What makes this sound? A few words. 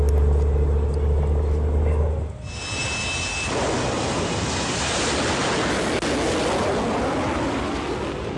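jet engine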